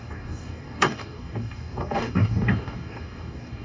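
A sharp click a little over half a second in, then a few softer knocks and low thumps: tools and wood being handled at a wooden cabinet as the work of pulling brad nails gets under way.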